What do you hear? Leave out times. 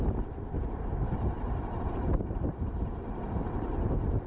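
Wind buffeting the microphone of a moving e-bike over its tyre and road noise: a steady, loud rumble.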